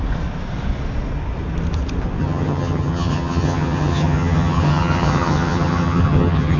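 Street traffic noise: a steady low rumble of passing cars, with a few faint clicks, cutting out briefly near the end.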